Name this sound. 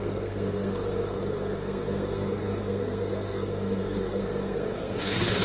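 sewing machine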